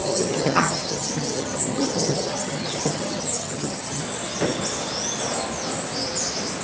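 Many small birds chirping and twittering, with short, high sweeping calls overlapping throughout over a steady hiss, and a few faint knocks.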